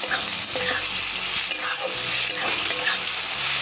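Onions, garlic paste and small pieces of mutton fat sizzling in hot oil in a kadai, while a spatula stirs and scrapes against the pan every half second or so.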